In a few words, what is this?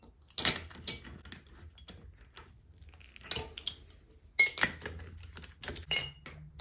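spark plugs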